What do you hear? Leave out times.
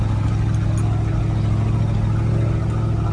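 Toyota Land Cruiser 100's V8 engine running steadily at low revs, heard from inside the cabin as the truck crawls over a rocky dirt track.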